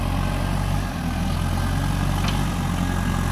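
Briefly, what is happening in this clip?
JCB backhoe loader's diesel engine running under load, its revs rising and falling several times as the front loader pushes into the soil and lifts its bucket.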